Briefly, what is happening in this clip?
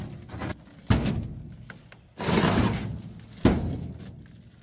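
Hollow concrete blocks being handled.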